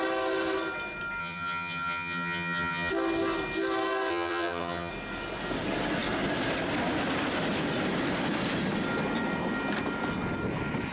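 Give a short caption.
Railroad crossing bell ringing throughout while a Union Pacific freight's diesel locomotive sounds its horn in a series of long and short blasts, about seven in all.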